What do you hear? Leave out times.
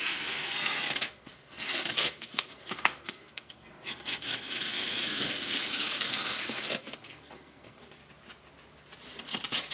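Utility knife blade slitting wrapping paper along the edge of a cardboard box: two long scraping cuts, with crinkling paper between them.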